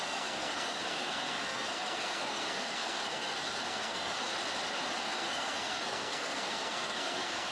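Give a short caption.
Hard rain falling in a steady hiss.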